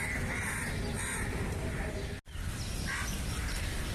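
A bird calling three times in quick succession, about half a second apart, then once more faintly past the middle. The sound cuts out completely for an instant around halfway through.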